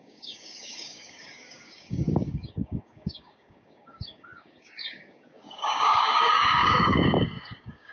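Small birds chirping intermittently, with soft breathing, a few low bumps, and a louder rushing breath-like noise lasting about a second and a half, starting about five and a half seconds in.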